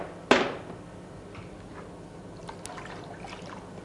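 Water in a plastic bucket swishing twice, about half a second apart, each swish dying away quickly, followed by a few faint small taps.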